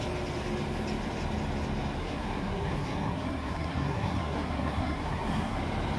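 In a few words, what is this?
diesel train engine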